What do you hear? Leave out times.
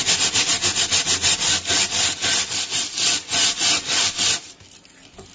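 A brush scrubbing the wet, grimy plastic key frame of an old HP keyboard, in three bouts.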